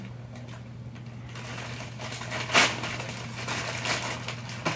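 Plastic poly mailer bag crinkling and rustling as it is pulled open and handled, with a sharper, louder crackle about three seconds in.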